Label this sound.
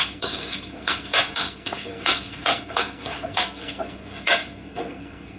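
spoon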